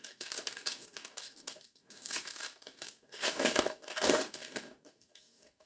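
Wrapper of a Panini NBA Hoops trading-card pack crinkling and tearing as it is opened, in irregular bursts that are loudest about three and a half seconds in.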